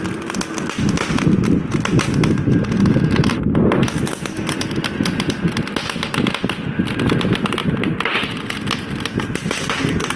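Charcoal fire under a grill of marinated chicken crackling and popping: dense, irregular crackles and pops throughout.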